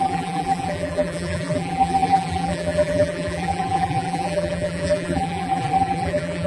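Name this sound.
level crossing alarm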